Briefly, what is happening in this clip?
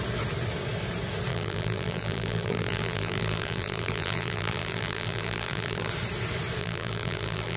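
Pork, okra and mushrooms sizzling steadily as they stir-fry in a wok, over a steady low hum.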